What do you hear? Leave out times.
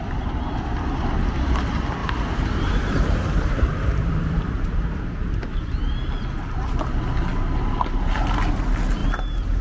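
Outdoor street ambience.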